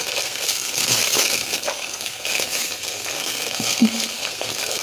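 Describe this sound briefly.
Thin plastic bags of sugar rustling and crinkling irregularly as hands pick at and untie their knotted necks.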